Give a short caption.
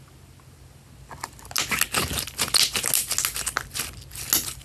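Glossy metallic slime being squeezed and stretched between the fingers, crackling and popping with trapped air.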